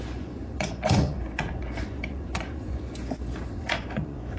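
Scattered small clicks and taps as a brush plate is pushed back into a Minn Kota trolling motor's housing and a screwdriver works its screws in, with one louder knock about a second in.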